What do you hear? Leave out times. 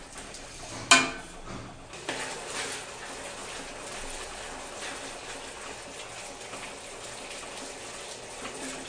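Wooden spatula stirring a thin, watery gravy in a steel kadai: soft scraping and sloshing, with light clicks against the pan.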